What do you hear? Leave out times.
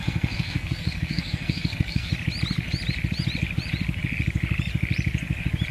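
Chorus of many frogs calling together from flooded rice paddies, which the recordist takes to be mostly black-spotted pond frogs, perhaps with other species.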